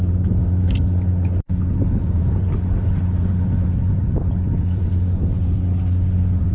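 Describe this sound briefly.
Fishing boat's engine running steadily, a constant low hum, with occasional small knocks and clicks on deck.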